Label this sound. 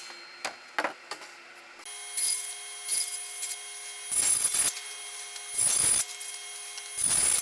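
table saw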